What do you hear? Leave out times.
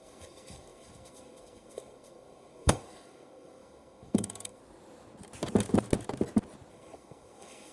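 Kinetic sand being worked by hand with plastic moulding tools: short scraping, crumbling bursts and a few sharp clicks of plastic on the tabletop.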